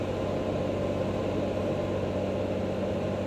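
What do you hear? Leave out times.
Cirrus single-engine piston aircraft's engine and propeller droning steadily inside the cabin, a constant low hum on the approach to land.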